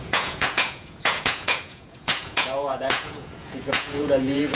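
Hand hammer striking red-hot leaf-spring steel on an anvil while a billhook blade is forged: sharp, ringing blows at an uneven pace, roughly two or three a second, with a short pause about two seconds in.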